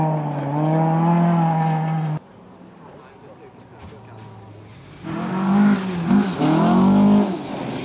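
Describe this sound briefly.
Rally cars passing one after another on a gravel stage, their engines revving hard and falling away with each lift and gear change.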